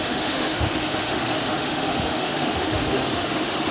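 Steady room background noise, a low hum with hiss like a running fan, with a few faint low bumps.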